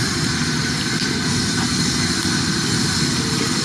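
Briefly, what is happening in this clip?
Steady outdoor background rumble and hiss with a few short, sharp clicks scattered through it.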